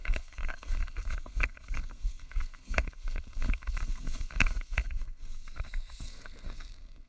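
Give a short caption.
Airsoft electric gun firing two long full-auto bursts.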